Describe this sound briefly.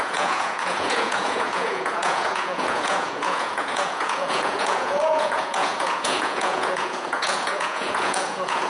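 Table tennis balls struck back and forth in a rally.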